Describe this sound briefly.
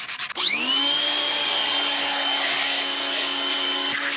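Rag rubbing and hands handling an aluminium engine case half, with light clicks and knocks.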